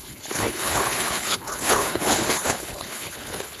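Handling noise from a woven plastic sack and a mesh fish-trap net: irregular rustling and scraping, several short strokes, as the catch is put into the sack.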